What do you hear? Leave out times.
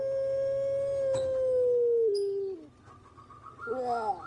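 Puter pelung (Barbary dove, Streptopelia risoria) cooing.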